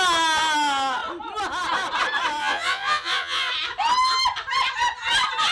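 Several women laughing together. It opens with one long, loud laugh that falls in pitch, then breaks into overlapping laughter, with a short high-pitched squeal about four seconds in.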